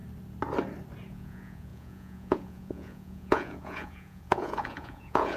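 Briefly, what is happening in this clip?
Metal spatula scraping and knocking against a steel pot as thick, crumbly egg halwa is stirred and turned, with about five sharp strokes at irregular intervals over a steady low hum.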